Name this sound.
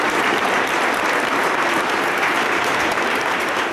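applause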